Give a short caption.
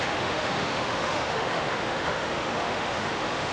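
Steady outdoor city din, a continuous wash of noise.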